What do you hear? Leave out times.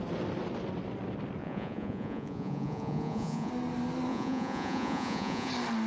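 Suzuki Swift rally car's engine revving up and falling back again and again as it is driven hard through a coned tarmac course, with tyres squealing now and then in the turns.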